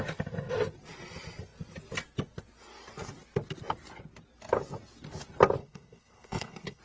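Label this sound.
handling noise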